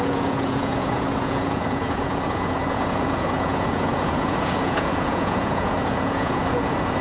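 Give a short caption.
Steady road-vehicle noise.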